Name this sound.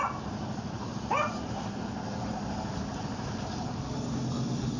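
dog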